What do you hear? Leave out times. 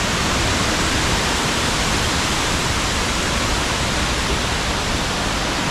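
Tall waterfall rushing close by: a steady, even rush of falling water.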